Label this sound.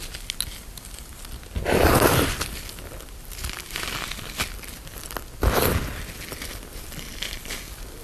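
crumbling chalk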